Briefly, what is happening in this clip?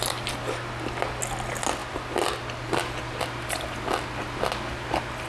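Close-up eating sounds of crispy-skinned grilled pork belly (liempo) being bitten and chewed: irregular crunches and wet mouth clicks throughout.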